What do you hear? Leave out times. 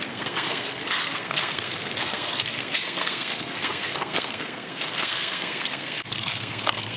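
Strong wind rushing and buffeting over the microphone.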